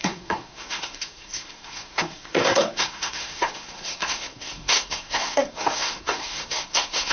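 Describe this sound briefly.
Wet cement mortar being worked by hand, a run of irregular taps, scrapes and pats.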